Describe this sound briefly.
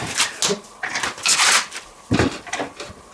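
Knocks and clatter as a car wheel is hung on a trailer hub and the nuts are started.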